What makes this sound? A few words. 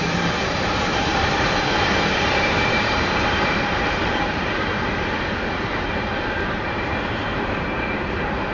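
freight train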